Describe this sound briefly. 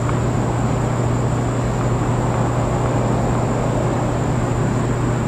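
Steady low hum with an even hiss over it and a faint thin high tone: the open-air ambience of a tennis court while no ball is being struck.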